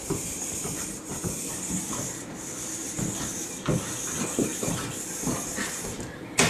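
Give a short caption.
A puppy playing on a hardwood floor.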